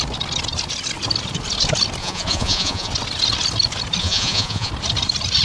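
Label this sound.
finch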